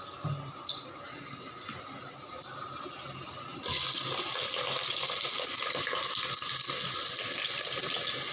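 Sliced onions hitting hot ghee in a pressure cooker: a faint crackle of whole spices frying turns, about four seconds in, into a sudden, much louder steady sizzle with crackles.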